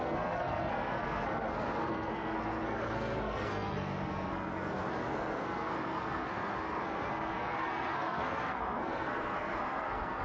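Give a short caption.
Motorway traffic: lorries and cars passing one after another, a steady tyre rush with the low hum of heavy diesel truck engines rising and fading as each vehicle goes by.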